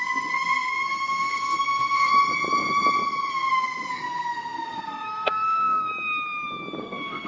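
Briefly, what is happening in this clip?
Emergency vehicle sirens from a passing fire engine and ambulance.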